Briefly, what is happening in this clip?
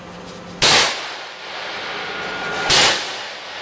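Four full-swing sledgehammer blows clanging against a Lucas Equine crosshatch mesh stall door of 5/16-inch solid cold-drawn steel bars, welded at every joint.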